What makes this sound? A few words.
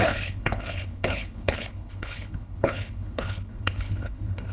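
hand mixer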